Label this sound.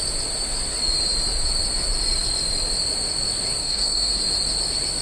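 insects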